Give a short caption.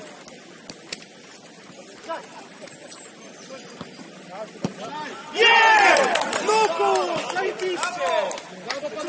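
Players shouting to each other across an open football pitch.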